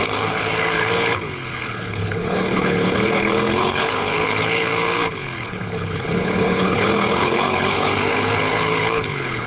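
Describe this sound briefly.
Racing lawn mower's engine, heard from on board.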